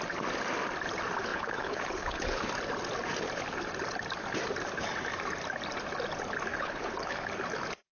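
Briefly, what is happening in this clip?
Shallow water trickling steadily between rocks at a lake's edge.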